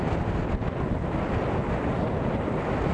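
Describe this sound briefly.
Steady wind buffeting the microphone of a camera on a moving motorcycle, over the bike's road noise.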